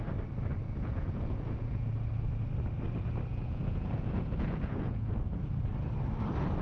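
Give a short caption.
Motorcycle engine running under acceleration, shifting up from third to fourth gear, with wind buffeting the microphone.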